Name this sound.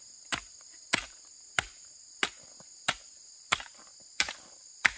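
hand tool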